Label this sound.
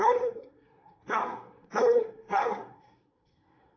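dog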